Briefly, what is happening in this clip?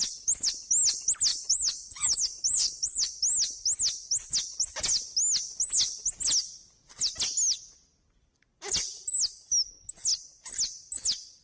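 Squirrel lure call: a forest squirrel's (tupai) chirping, played as a hunting lure.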